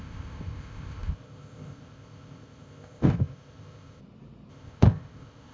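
Two sharp knocks, about two seconds apart, as an AEA Challenger air rifle is handled on a table while its stock is being removed. Before them, a steady rushing noise cuts off suddenly about one and a half seconds in.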